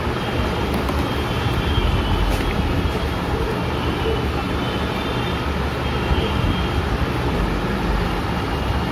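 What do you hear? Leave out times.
Steady low background rumble, like distant traffic, with faint intermittent high tones and a couple of faint light taps.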